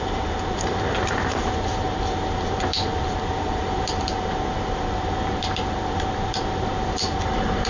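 Small sharp clicks and taps, scattered and irregular, of a small screwdriver working the screw terminal on a little circuit board that clamps a stiff 12 gauge wire. The loudest click comes about two and a half seconds in and a quick run of clicks comes near the end, over a faint steady hum.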